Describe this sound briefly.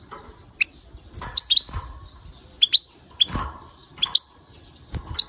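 European goldfinch giving short, high call notes in irregular bouts.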